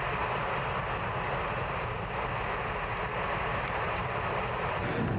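Steady road and wind noise of cars travelling at speed. About four and a half seconds in it turns into a louder, deeper drone of a car cabin on the move.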